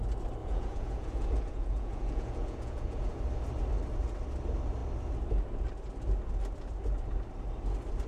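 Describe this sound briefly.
Road noise inside the cab of a Volvo 780 semi truck driving at highway speed over rough, patched concrete interstate: a loud, steady low rumble with the bumping and rattling of the rough pavement.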